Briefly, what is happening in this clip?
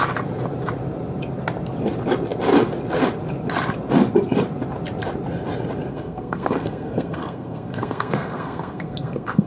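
A person chewing a mouthful of cocoa-and-cookie cereal in milk, with soft, irregular crunches.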